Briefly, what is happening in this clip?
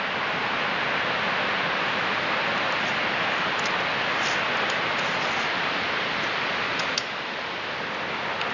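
Steady rush of Upper Whitewater Falls, an even wash of falling water with a few abrupt jumps in level.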